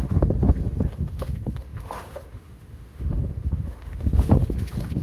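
Wind buffeting the microphone as a low, uneven rumble, with river water lapping and sloshing close by; it eases briefly about halfway through.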